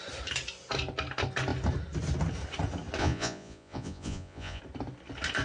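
Irregular plastic clicks and knocks from the base of a Hart 6-gallon stainless steel wet/dry vac being forced down onto its drum, with a locking ring that has to be lined up so it catches.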